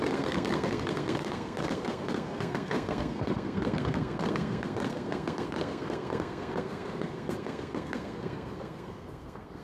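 Aerial fireworks display: a dense, rapid barrage of shell bursts and crackling bangs that thins out about seven and a half seconds in and dies away to a fading rumble.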